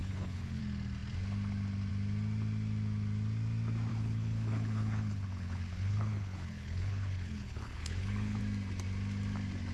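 Jeep Wrangler JLU Rubicon engine pulling at low revs while crawling off-road. The revs pick up about one and a half seconds in, ease off past the middle and pick up again, with a couple of sharp clicks near the end.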